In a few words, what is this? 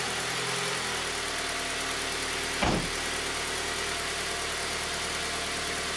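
car engine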